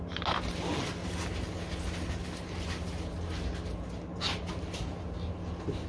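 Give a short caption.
A few short, sharp clicks and knocks of tools or parts being handled.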